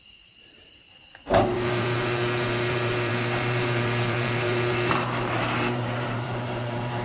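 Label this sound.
mill drill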